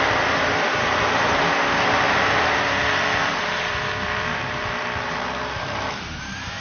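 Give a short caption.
Corded Bosch, DeWalt, Makita and Milwaukee rotary hammers hammer-drilling into a concrete wall together.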